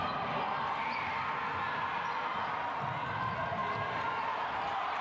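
Basketball dribbled on a hardwood gym floor during live play, over a steady background of crowd voices echoing in the gym.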